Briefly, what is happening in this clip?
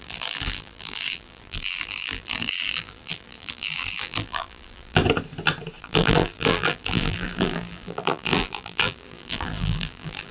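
Plastic LEGO Technic parts clicking and snapping together by hand, with rattling and scraping as beams, pins and a motor are fitted, in an irregular run of sharp clicks with short pauses.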